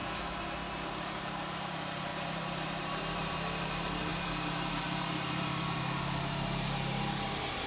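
All-terrain vehicle engine running steadily and slowly growing louder as it approaches, with a brief dip in pitch and level about seven and a half seconds in.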